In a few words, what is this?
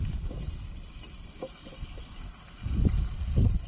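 water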